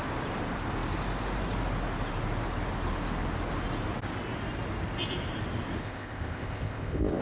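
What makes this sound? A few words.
traffic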